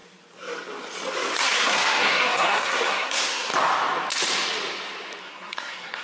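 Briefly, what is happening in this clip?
Ice-hockey goalie skates scraping and carving the ice in repeated hard pushes and slides, with sharp thuds of pucks and gear striking.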